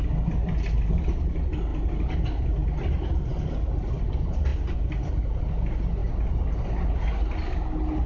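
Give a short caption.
Sacramento light rail train in motion, heard from inside the car: a steady low rumble with scattered small clicks and knocks.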